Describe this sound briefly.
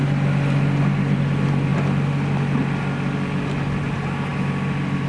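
An engine running at a steady speed, giving a constant low hum with a few faint clicks.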